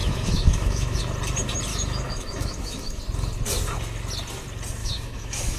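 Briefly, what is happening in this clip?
Tractor's diesel engine running steadily as the tractor and its trolley drive away along the river bed, with birds chirping.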